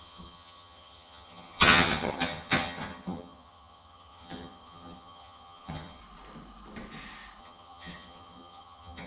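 A frying pan is set down onto the gas range's pan supports with a loud clatter about one and a half seconds in, followed by a few quick knocks as it settles. Lighter clicks and knocks follow about once a second.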